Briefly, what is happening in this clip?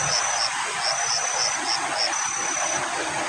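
An insect calling in a high, steady pattern: a long held trill alternating with quick runs of three or four short chirps, repeating over and over. Underneath is a steady hiss.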